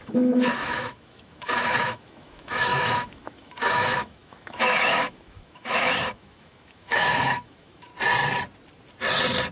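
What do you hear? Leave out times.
A file drawn across the cutters of a Stihl chainsaw's chain, sharpening it.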